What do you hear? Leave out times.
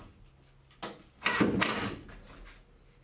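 Cordless power driver sending drywall screws through a wooden furring strip into the bus ceiling, running in several short bursts with pauses between them.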